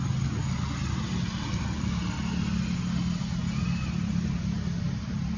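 A steady low engine hum, like a motor idling, with a faint steady high tone above it and one faint short chirp about three and a half seconds in.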